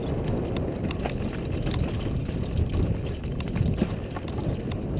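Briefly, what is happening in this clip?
Downhill mountain bike running fast over a dry dirt trail: tyres on loose dirt and roots, with the bike rattling and clicking over bumps and wind rumbling on a helmet-mounted camera's microphone.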